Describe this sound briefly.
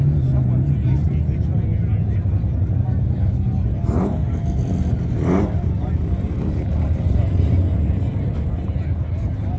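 Car engine idling steadily, with a crowd talking.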